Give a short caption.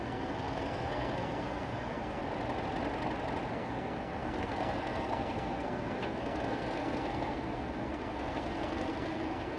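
Class 37 diesel-electric locomotive with its English Electric V12 engine running under power as it moves off light engine.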